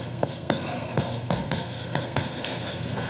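Chalk writing on a blackboard: a faint, uneven run of sharp taps and clicks, about three a second.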